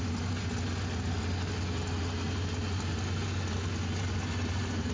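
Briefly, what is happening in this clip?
An engine idling steadily: a low, even drone with no revving.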